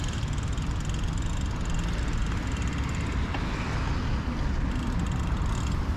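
Steady wind rush and low rumble on a chest-mounted GoPro's microphone while riding a road bike, mixed with the tyres running over a wet path.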